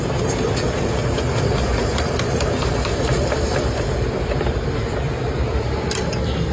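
Steady low rumble of machine or street noise, with scattered light clicks and scrapes from a hand-cranked spiral potato cutter screwing a skewered potato through its blade.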